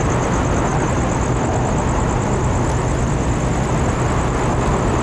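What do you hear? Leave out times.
Steady distant hum of city traffic on a quiet street, with a continuous high, finely pulsing trill above it.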